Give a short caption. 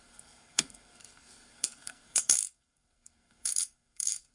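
Mechanical clicking: scattered light handling clicks.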